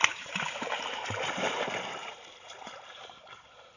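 A golden retriever splashing into a river and swimming, water splashing and sloshing. A sharp splash comes just after the start, and the splashing fades away over the last second or two.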